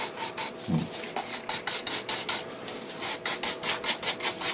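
Repeated scratchy rubbing strokes as black raw urushi lacquer, mixed with soot, is worked into a bare wooden bowl for the first, wood-sealing coat. The strokes quicken and grow louder in the second half, about five a second.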